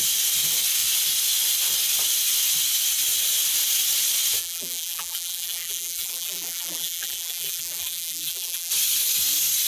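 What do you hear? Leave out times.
Steady high-pitched hiss, with a few faint scattered knocks and soft handling-like sounds underneath.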